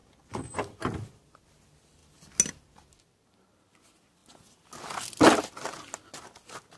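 Handling noise from hard parts being moved about: a few light knocks, a sharp click, then a louder spell of scraping and clinking about five and a half seconds in.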